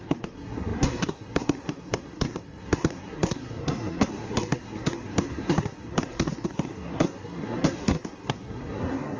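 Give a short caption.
Aerial fireworks display.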